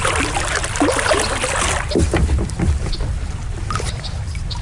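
Kayak paddle dipping and pulling through calm water, with drips and small splashes off the blades and one sharper knock about two seconds in.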